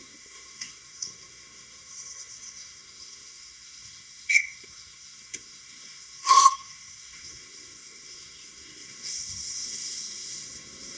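Miniature steam locomotive Elikapika: a short toot of its whistle about two thirds of the way in, then a loud steam hiss from its open cylinder drain cocks as it sets off.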